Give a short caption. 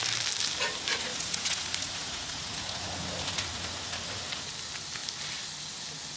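Shredded potato and crab-stick pancakes frying in oil in a cast-iron pan.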